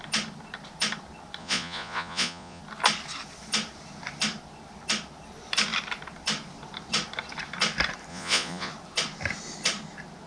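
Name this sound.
clicks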